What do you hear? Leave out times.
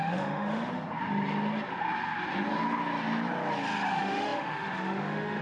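Fourth-generation Pontiac Firebird doing donuts: the engine is held at high revs, rising and falling again and again, while the spinning rear tyres squeal steadily.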